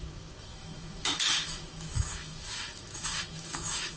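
Hand mixing and squeezing a crumbly biscuit-and-cocoa mixture in a glass bowl, a soft repeated rustle of strokes, with one sharp knock of a metal spoon against the glass bowl a little over a second in.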